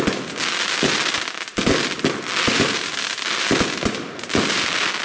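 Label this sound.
firework cake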